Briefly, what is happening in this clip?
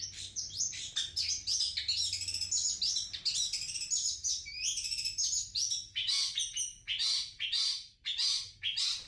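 Long-tailed shrike singing.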